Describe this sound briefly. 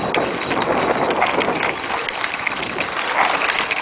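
Mountain bike clattering at speed down a rocky dirt singletrack: frequent irregular sharp clicks and knocks as the tyres run over loose stones, over wind noise on the microphone.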